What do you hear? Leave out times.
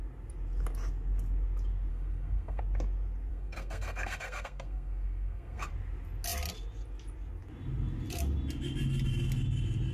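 Steady low rumble with scattered light clicks and rubbing as a soldering tool works the charging jack's pins on a phone circuit board.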